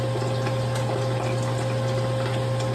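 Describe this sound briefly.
Pork deep-frying in hot oil in a lidded stainless saucepan: continuous crackling and spitting.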